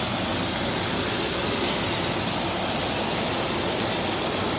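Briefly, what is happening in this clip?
Teriyaki-marinated striploin steaks sizzling steadily in a frying pan, the sauce bubbling around the meat.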